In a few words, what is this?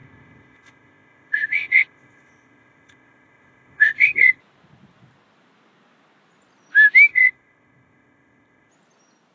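whistling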